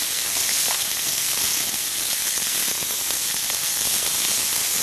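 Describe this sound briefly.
Sliced pork shoulder sizzling steadily on a hot cast-iron cauldron-lid griddle as it is stir-fried with onion and green onion.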